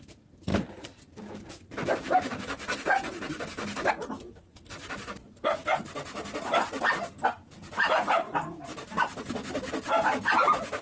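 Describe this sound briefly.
Small dog barking and whining in bursts, with a few sharp knocks in between from work on the wooden pallet.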